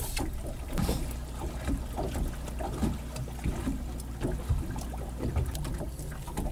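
Boat's outboard motor running at slow trolling speed, a steady low hum, with irregular small knocks and splashes of water against the hull.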